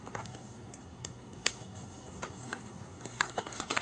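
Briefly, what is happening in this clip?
Plastic binder pockets and pages rustling and crinkling as they are flipped.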